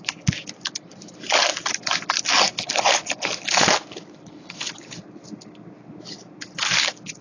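Crinkling and tearing of a Diamond Kings trading-card pack wrapper being ripped open, a cluster of short crackles starting about one and a half seconds in, then scattered crinkles and another short burst near the end.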